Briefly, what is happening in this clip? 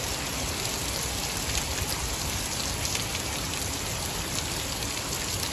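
Heavy rain pouring onto waterlogged grass and puddles.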